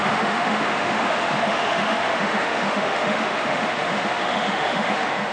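Stadium crowd cheering and applauding after a goal, a steady noise of many voices and hands that slowly dies down.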